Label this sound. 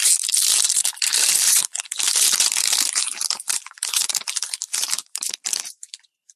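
booster pack wrapper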